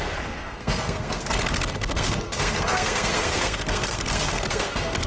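Automatic gunfire: long bursts of rapid shots in quick succession, beginning about a second in and breaking off shortly before the end.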